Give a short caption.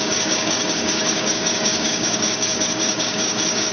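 Wasino Meister V3 CNC surface grinder running, its wheel grinding a workpiece under coolant: a steady hiss and hum with several steady tones.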